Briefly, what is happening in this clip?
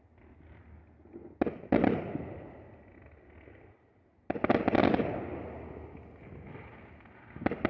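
Aerial fireworks going off.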